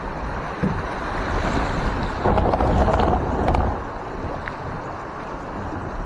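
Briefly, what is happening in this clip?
Rushing river water with wind buffeting the microphone.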